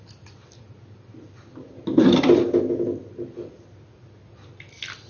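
Metal ladle scooping thick coconut-milk cassava-leaf stew from an aluminium wok and pouring it into a glass bowl, with soft scrapes, splashes and light clinks. The loudest stretch comes about two seconds in and lasts over a second.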